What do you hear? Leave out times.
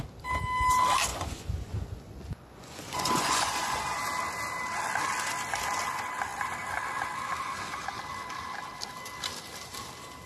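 An RC crawler's electric drivetrain whines steadily at a high pitch, growing louder as the truck approaches.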